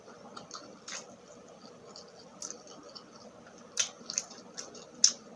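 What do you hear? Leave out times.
Close-miked mouth sounds of someone chewing food.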